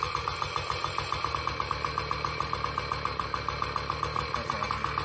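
2002 Tomos Targa moped's single-cylinder two-stroke A35 engine idling just after starting, an even, rapid beat of about eight pulses a second.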